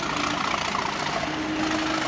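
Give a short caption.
Colas Rail Class 37 diesel locomotive's engine running as it hauls a rake of coaches past at low speed, with wheels rolling on the rails.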